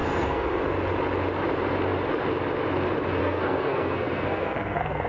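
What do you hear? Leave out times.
A formation of AH-64 Apache helicopters flying past, a steady mix of rotor and turbine engine noise with a low, even hum underneath.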